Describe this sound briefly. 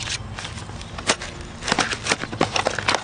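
Cardboard box and plastic wrap being handled as a boxed LED third brake light is unpacked: irregular sharp clicks and taps of the cardboard.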